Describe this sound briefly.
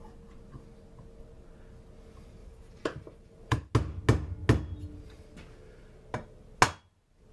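Sharp metal knocks from tools striking the parts of a two-stroke blower engine, which is rusted together and stuck fast. There are scattered knocks.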